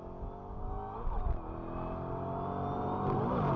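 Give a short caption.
Car engine accelerating hard, its pitch climbing steadily.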